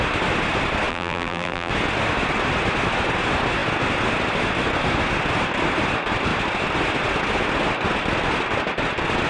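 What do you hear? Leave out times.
A dense, unbroken barrage of small rockets and firecrackers going off at close range, the bangs packed so tightly that they merge into one continuous crackle.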